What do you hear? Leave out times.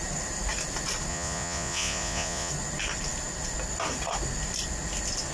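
Beef stew simmering in a cast iron pot.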